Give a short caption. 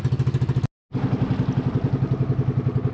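A small engine running steadily with a fast, even pulse.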